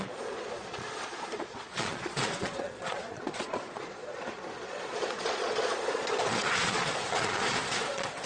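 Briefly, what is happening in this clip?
Roofers tearing off old asphalt shingles with tear-off shovels.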